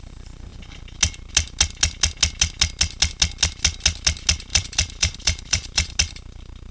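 Paintball marker firing a steady string of about two dozen sharp shots, about five a second, for some five seconds, loud and close.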